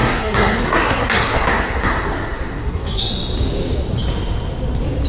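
Badminton play in a sports hall: a quick, even run of racket-on-shuttlecock hits, about three a second, stopping about two seconds in, then short shoe squeaks on the wooden floor. Voices in the hall underneath.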